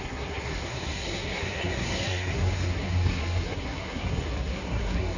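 Outdoor street background: a low, fluctuating rumble of wind on the microphone mixed with passing road traffic, slowly getting louder, with a brief rise in hiss about one and a half to two and a half seconds in.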